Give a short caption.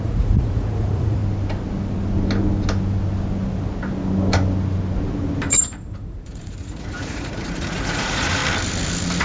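Light metallic clicks and clinks of hand work on the rear hub fittings of an electric-assist bicycle.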